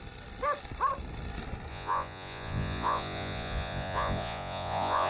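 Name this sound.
dog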